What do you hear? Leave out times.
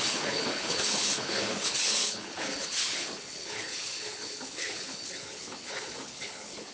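Steam-hauled heritage train passing close by, led by steam locomotive 3265.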